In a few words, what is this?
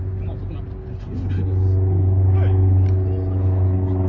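motor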